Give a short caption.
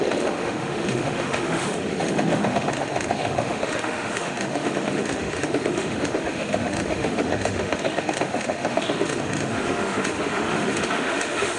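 Drill press driving a steel dough hook through a batch of bread dough in a rotating propane-tank bowl: a steady mechanical churning.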